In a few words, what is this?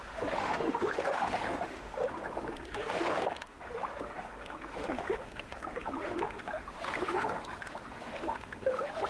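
water splashing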